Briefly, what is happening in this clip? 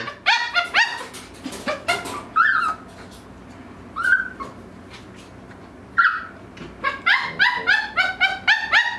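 A 12-year-old female Maltese wearing a muzzle screaming.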